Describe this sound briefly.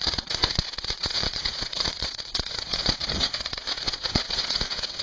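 Ground fountain fireworks spraying sparks with a steady hiss.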